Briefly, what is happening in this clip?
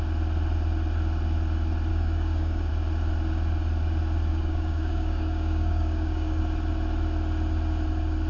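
Piston engine and propeller of a single-engine light aircraft running steadily in flight, heard inside the cockpit: a loud, even low drone with a steady hum above it.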